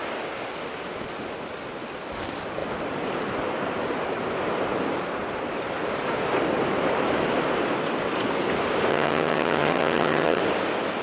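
North Sea surf breaking on the beach: a steady rush of waves that swells over several seconds and then fades near the end.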